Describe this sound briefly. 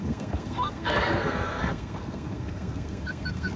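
Wind on the microphone and water washing against a boat, with a low rumble underneath.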